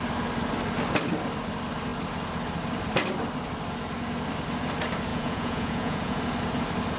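Engine of a Norwood LumberPro HD36 portable band sawmill idling steadily, with a few sharp knocks of a squared pine timber being shifted on the mill bed.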